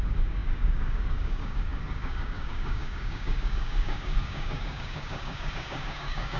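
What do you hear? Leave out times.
Heritage steam train running on the line, its wheels clattering over the rail joints.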